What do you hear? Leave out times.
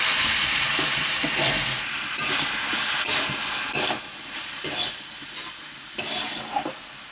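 Shredded cabbage and potato going into hot spiced oil in a steel kadhai.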